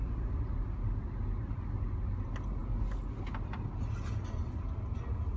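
Steady low rumble of a car's engine and tyres heard inside the cabin while driving up a ramp, with a few light clicks about two and a half to three and a half seconds in.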